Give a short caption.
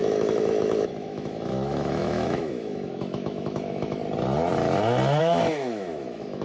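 Two-stroke chainsaw engine running steadily at high speed.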